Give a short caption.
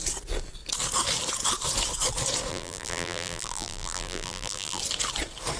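Close-miked biting and chewing of powdery freezer-frost ice: dense, irregular crackly crunches, with a metal spoon scraping and scooping through the bowl of frost.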